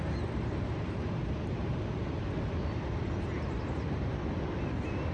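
Steady low roar of Niagara Falls, a constant rumble of falling water with an even hiss above it.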